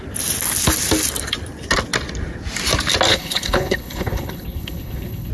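Water splashing onto a piece of petrified wood to wet it, in a couple of short splashing bursts, with a few sharp clicks as the rock is handled over river gravel.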